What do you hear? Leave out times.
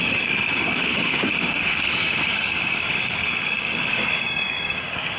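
ChME3 diesel shunting locomotive running past close by with one carriage, a loud engine rumble and rail noise that fade as it draws away.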